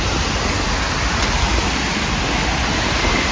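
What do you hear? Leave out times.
Heavy rain falling steadily, a dense even hiss.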